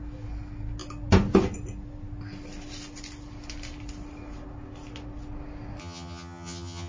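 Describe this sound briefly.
Metal teaspoon knocking and clinking against ceramic coffee cups.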